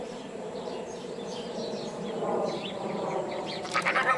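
A goat bleats once, a short wavering call about four seconds in, over faint bird chirps.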